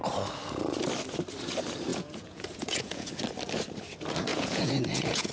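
Handling noise as polystyrene packing pieces and plastic bags are stuffed into an insulated bag: irregular rustling, crinkling and scraping, with scattered knocks.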